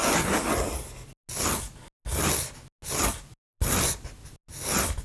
Sound effects > Objects / House appliances
Pencil stroke pass
Pencil scribbles/draws/writes/strokes and passes by the microphone.